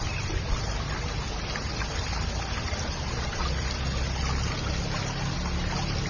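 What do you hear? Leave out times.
Water running and trickling through a concrete drainage culvert: a steady low rumble with a hiss over it.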